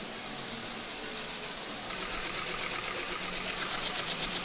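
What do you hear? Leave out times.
Lego pneumatic engine running on compressed air: a fast mechanical clatter of its pistons and valves mixed with a hiss of exhausting air.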